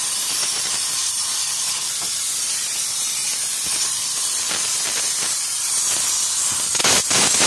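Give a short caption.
Oxy-fuel cutting torch hissing steadily as its flame cuts through rusted steel of a van chassis.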